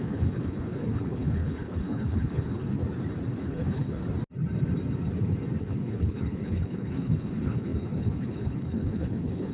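Steady in-flight cabin rumble of an Airbus A320 heard from a window seat, the engines and airflow making a dense, low, even noise. The sound drops out abruptly for a fraction of a second about halfway through, then resumes unchanged.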